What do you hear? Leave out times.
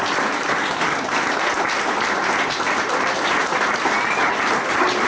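A small audience applauding, with a few voices calling out over the clapping.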